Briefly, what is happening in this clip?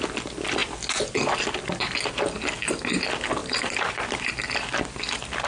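Close-miked chewing of giant salmon sushi.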